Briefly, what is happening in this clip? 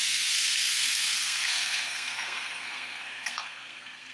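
Hot pan of sautéed vegetables and lamb sizzling loudly.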